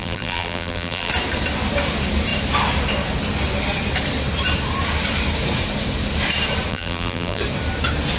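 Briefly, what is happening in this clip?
Wooden chopsticks and a plastic spoon scraping and clicking against a disposable food box while picking through food, irregular sharp clicks over a steady background hiss.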